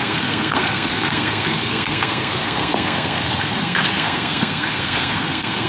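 Steady outdoor background hiss with a few faint, sharp clicks scattered through it.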